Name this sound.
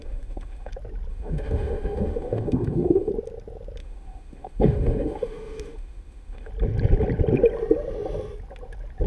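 underwater water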